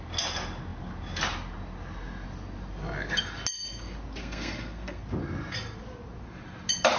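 Steel winding bars clinking and knocking in the winding cone of a garage door torsion spring as the spring is unwound a turn at a time. There is one sharp, ringing metallic clink about three and a half seconds in, and a louder burst of noise near the end.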